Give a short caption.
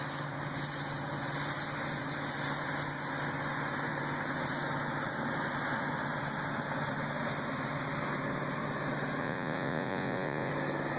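John Deere 8850 four-wheel-drive tractor's 15.7-litre turbocharged V8 diesel running steadily while it pulls a tillage implement through the field. It grows steadily louder as the tractor approaches.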